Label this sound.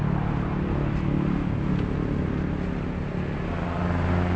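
vehicle engine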